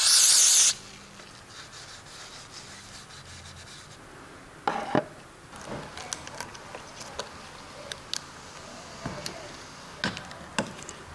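A cloth shop towel rubbed briskly over the engine's oil filler neck, one loud rub just under a second long at the start. Then scattered light clicks and taps as hands handle a plastic oil jug and work at its cap.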